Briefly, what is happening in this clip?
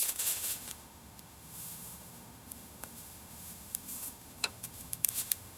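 Dry grass tinder being handled and worked into a bundle, the stalks rustling and crackling in short bursts.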